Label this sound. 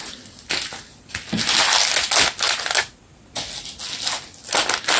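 plastic packaging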